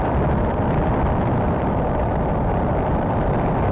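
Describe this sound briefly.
Steady wind rush over the microphone of a small camera riding on a Z-51 Predator RC plane in flight, with the steady hum of the plane's electric motor and propeller underneath.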